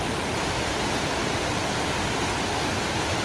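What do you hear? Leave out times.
Small rainforest creek cascading over boulders: a steady, even rush of water.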